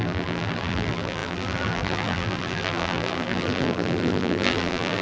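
Steady rush of waves and surf mixed with wind noise, with no distinct events.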